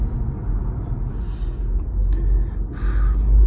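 Low, uneven rumble inside a small enclosed tram cabin riding down the cable, with two soft breathy sounds and a few faint clicks.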